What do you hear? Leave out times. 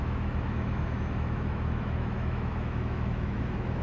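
Road traffic: a motor vehicle's engine running steadily nearby.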